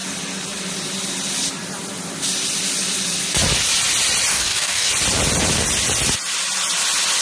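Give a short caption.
CNC plasma torch cutting steel plate: the plasma arc and its gas jet give a steady, loud hiss.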